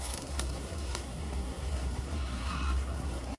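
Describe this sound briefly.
Outdoor ambience.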